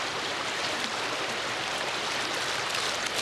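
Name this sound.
stream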